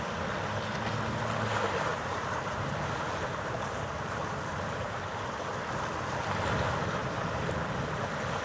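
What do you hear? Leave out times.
Steady wind buffeting the microphone over an even rush of harbour water, with a faint steady hum underneath.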